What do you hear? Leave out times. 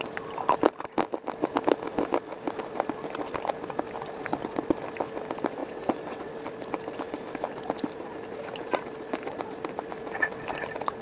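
Close-miked crunching and chewing of hard baked clay, a dense, irregular run of crisp crackles and snaps from the mouth, with a faint steady hum underneath.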